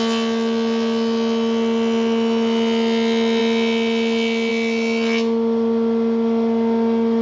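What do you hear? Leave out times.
Two clunks.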